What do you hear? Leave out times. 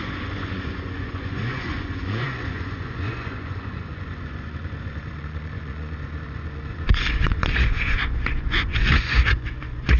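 Ski-Doo MXZ 700 snowmobile's two-stroke twin slowing down and idling.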